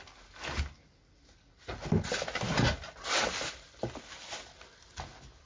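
Footsteps and scuffing across a floor strewn with junk and debris: a string of irregular soft thuds and rustles, busiest in the middle.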